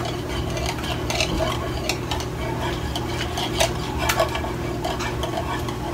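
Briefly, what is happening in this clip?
A whisk clinking and scraping against a mixing bowl as buttermilk and egg are beaten together, in irregular light clicks.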